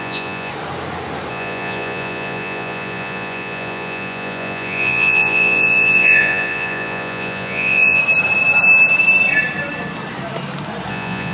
Soundscapes > Urban
flute of Knive Sharpner
The sound of a knife sharpener announcing its service in Mexico City.
Flute, pansflute, street